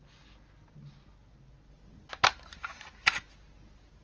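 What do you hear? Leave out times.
Hard plastic handling of an Xbox controller and its clip-on phone mount: scattered sharp clicks and snaps as the hinged clip is worked and fitted.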